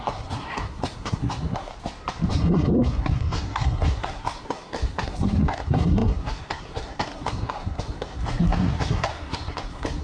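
A horse's hooves on a gravel path in a steady, even beat of about four or five hoofbeats a second, with a few low whooshes of wind noise.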